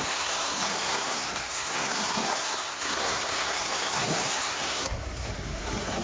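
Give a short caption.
Stormy wind and choppy waves making a steady rushing noise.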